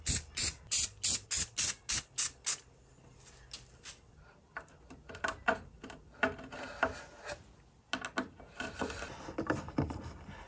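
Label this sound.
sanding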